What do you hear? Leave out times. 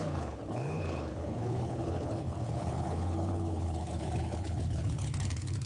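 Loud, roughly idling engine of a 1200-horsepower Nissan Skyline C10 'Hakosuka' drag car.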